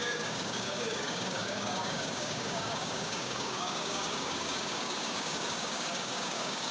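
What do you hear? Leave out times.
An engine running steadily, with indistinct voices behind it.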